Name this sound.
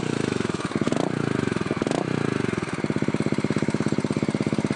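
motorcycle engine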